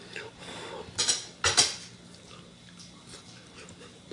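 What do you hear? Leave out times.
Close mouth sounds of chewing and biting roast chicken, with the bird being pulled apart by hand: a scattered run of small clicks and smacks.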